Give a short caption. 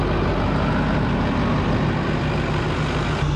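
Ford 6.4-litre Power Stroke V8 turbo-diesel of a 2009 F-350 Super Duty idling steadily just after starting, with a rapid, even diesel clatter.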